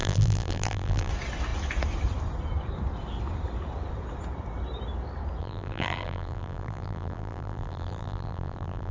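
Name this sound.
ambience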